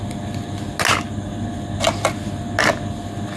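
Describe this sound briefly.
Hollow plastic toy fruit and vegetable pieces clicking and knocking against each other as they are handled, in sharp separate clicks, some coming in quick runs of three or four.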